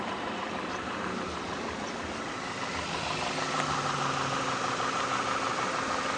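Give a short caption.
2012 Volkswagen Passat's 1.8-litre TSI inline-four engine idling steadily.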